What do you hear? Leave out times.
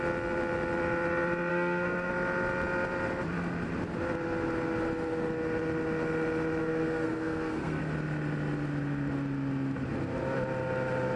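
Kawasaki Z1000's inline-four engine through a 4-into-1 exhaust, running at a steady speed while riding.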